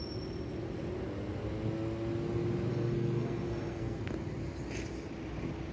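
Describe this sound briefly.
Renfe Cercanías electric commuter train pulling away on a curved track and receding. A steady whine runs over the rumble.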